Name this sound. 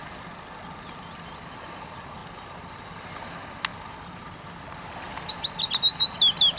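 songbird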